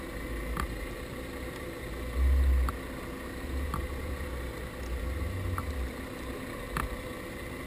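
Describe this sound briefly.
Underwater sound through a GoPro's waterproof housing.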